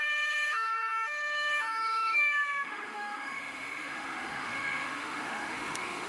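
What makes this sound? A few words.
ambulance siren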